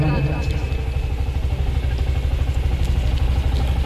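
A low, steady engine-like rumble with an even pulse, as the tail of a man's recited line fades out at the start.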